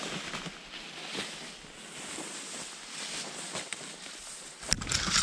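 Footsteps and tall grass and brush swishing against legs and gear as someone wades through a dense meadow. A sharp click followed by a louder burst of rustling comes about five seconds in.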